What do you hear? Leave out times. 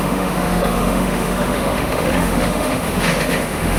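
JCB backhoe loader's diesel engine running under load as the front bucket pushes and lifts soil, its revs rising and falling with the work.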